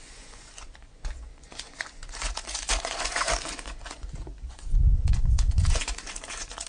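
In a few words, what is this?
card pack wrapper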